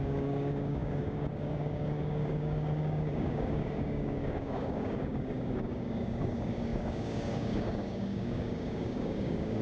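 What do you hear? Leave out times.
Suzuki Bandit's inline-four engine under way, its pitch climbing and falling as the rider accelerates, shifts gears and eases off.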